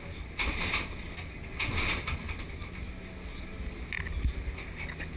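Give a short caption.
Komatsu PC2000 hydraulic excavator's diesel engine running steadily, heard from inside the cab, while the bucket digs into blasted rock. Scattered knocks and clunks of rock against the bucket come through.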